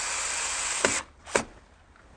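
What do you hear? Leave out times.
Clicks and light rattles of small door hardware being handled and screwed on.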